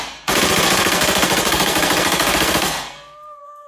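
A KRISS Vector submachine gun fires one shot, then about half a second later a rapid full-auto burst of about two and a half seconds before the firing stops.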